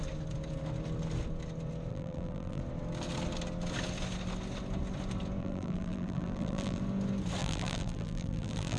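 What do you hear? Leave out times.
Volvo rally car at full effort on a gravel stage, heard from inside the cabin.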